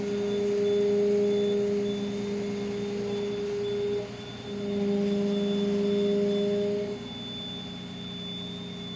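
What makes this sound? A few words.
fire engine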